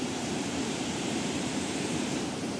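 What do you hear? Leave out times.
Water rushing steadily over a river weir, a constant low rush with a faint hiss above it.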